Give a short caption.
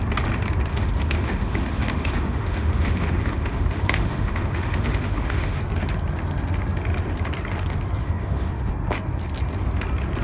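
Shopping trolley being wheeled over pavement: a steady low rumble from the rolling wheels, with many scattered clicks and rattles from the wheels and frame.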